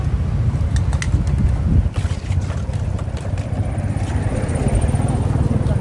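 A metal spoon clinking in a stainless-steel mixing bowl as a spicy salad is tossed, a few sharp clinks standing out, over a steady low rumble.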